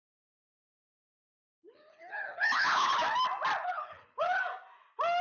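Girls' high-pitched shrieks mixed with laughter, starting about one and a half seconds in: one long, very loud burst, then two shorter shrieks, a reaction to biting into a chili pepper.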